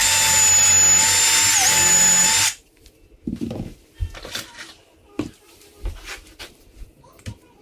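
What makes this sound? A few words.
drill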